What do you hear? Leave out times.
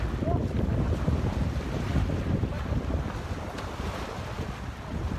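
Small sea waves breaking on the shore and washing up the sand in swells that rise and ease, with wind buffeting the microphone.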